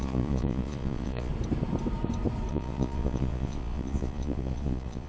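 Car cabin road and engine noise while driving at freeway speed, with a regular ticking over it from the turn signal during a lane change.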